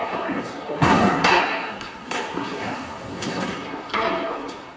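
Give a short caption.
Indistinct chatter of several people in a large echoing hall, broken by a few sharp knocks from the game pieces of a floor game being played on the wooden floor.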